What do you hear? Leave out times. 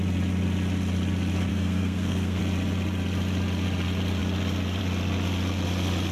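Ford 8340 tractor's six-cylinder turbo diesel, straight-piped, working hard under load as it pulls a Massey Ferguson round baler gathering hay.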